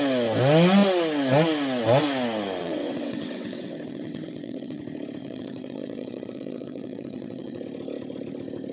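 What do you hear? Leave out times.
Stihl 023 two-stroke chainsaw idling.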